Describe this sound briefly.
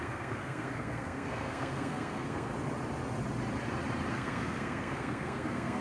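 Steady rush of artificial rain pouring down into a shallow pool, a continuous even hiss and splash.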